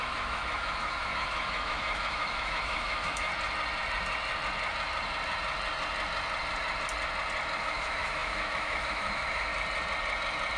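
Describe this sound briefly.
Model railroad freight train of covered hoppers rolling steadily across a truss bridge.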